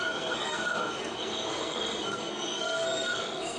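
R142A subway car's steel wheels squealing on the rails as the train runs in and slows. The squeal is a few high, steady whistling tones that fade and return over the rumble of the car.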